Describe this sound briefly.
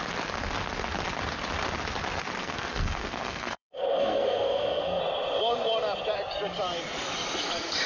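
Rain pattering steadily on a nylon tarp shelter, a dense hiss of many small drop ticks.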